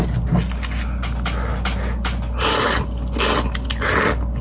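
Cup ramen noodles being slurped and eaten: three short, airy slurps come a little past the middle. A brief click is heard near the start.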